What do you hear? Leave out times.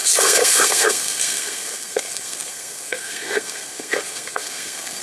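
Wooden spatula stirring a flower-and-spice mixture in a clay pot.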